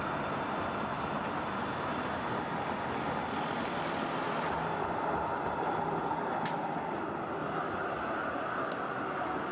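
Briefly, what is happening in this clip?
Steady city street and traffic noise as a tram approaches along rails set in the street.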